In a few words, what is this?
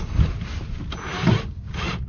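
hand tools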